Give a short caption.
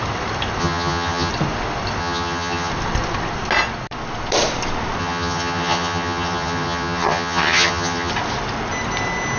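Kitchen tap running into the sink while hands rinse a glass and utensils, with a few clinks.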